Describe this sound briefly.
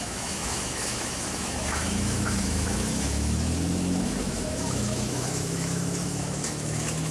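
Public-place ambience: a steady wash of background noise with indistinct voices murmuring.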